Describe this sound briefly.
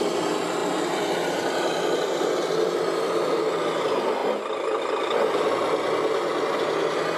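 Radio-controlled model construction machines working: steady whirring of their small motors and hydraulics mixed with rasping, rattling scrapes, as of dirt or gravel being dug and moved, with two brief dips in level.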